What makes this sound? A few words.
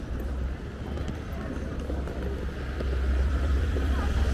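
street ambience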